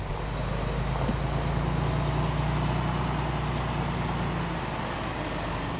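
Diesel semi truck hauling a loaded flatbed trailer driving slowly past, its engine a steady low drone; the engine note drops a little about five seconds in.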